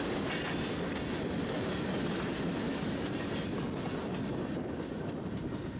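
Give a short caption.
Freight cars of a passing freight train rolling by, steel wheels clacking over the rail joints in a steady rumble.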